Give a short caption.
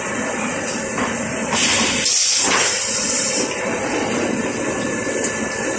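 Paper-embossing and laminating machine for kitchen towel and toilet rolls running: a steady noise of rollers and drives.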